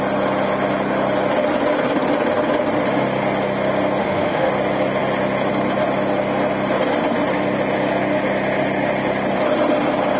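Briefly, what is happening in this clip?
Small single-cylinder petrol engine of a branch chipper running steadily at high speed.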